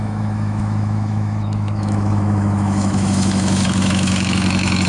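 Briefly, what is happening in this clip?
Engine of a vintage open-wheeled racing roadster running under way, growing louder as the car approaches.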